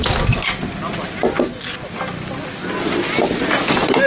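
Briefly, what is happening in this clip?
Metal clinks and knocks from a Bolt It On steel tie-down bar as its hand knobs are unscrewed and the bar is worked loose and lifted out of its floor mounts.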